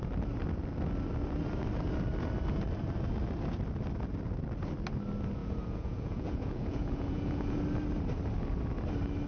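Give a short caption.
Gentry Cobra race car's engine running at racing speed, its pitch climbing and dropping back again and again as it revs through the gears, heard from the open cockpit under heavy wind buffeting on the microphone.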